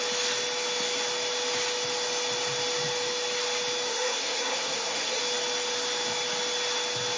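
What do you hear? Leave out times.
Shop vacuum running steadily with a constant motor whine as its hose sucks styrofoam packing beads off a wooden clock case.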